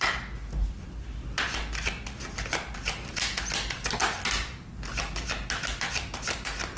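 A large deck of tarot cards shuffled by hand, a dense, quick run of soft flicks and slaps from about one and a half seconds in, after a single sharp click near the start, with a card laid down on a wooden table.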